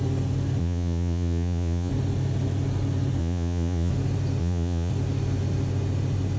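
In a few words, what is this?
combine harvester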